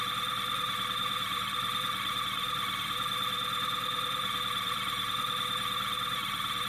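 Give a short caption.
Motorcycle engine idling steadily while the bike stands still.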